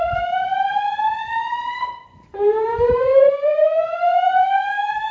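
Fire alarm voice-evacuation speakers of a Notifier 3030 system with DVC sounding the slow whoop alert tone between voice messages: a loud tone sweeping upward over about three and a half seconds and briefly holding at the top. One sweep ends about one and a half seconds in and the next begins half a second later, reaching its top near the end.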